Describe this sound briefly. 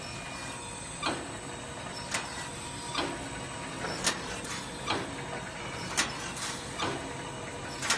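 Automatic bird cage mesh welding machine running.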